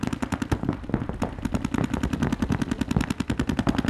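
Paintball markers firing fast, steady streams of shots, more than ten shots a second.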